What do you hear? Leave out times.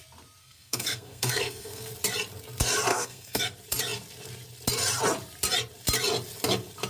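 Carrots, beans and peas frying in hot oil in a metal kadai, sizzling steadily.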